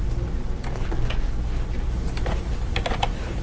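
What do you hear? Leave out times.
Computer keyboard keystrokes and mouse clicks, sparse and irregular, over a low steady hum.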